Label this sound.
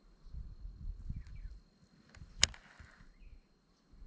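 outdoor ambience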